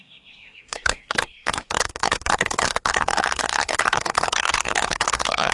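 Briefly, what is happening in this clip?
Small birds chirping in quick, repeated falling calls.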